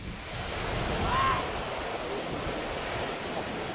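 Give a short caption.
Surf breaking over the reef and onto the beach, a steady wash of waves, with wind rumbling on the microphone.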